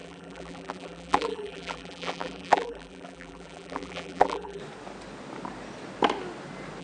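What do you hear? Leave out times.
Tennis rally on a hardcourt.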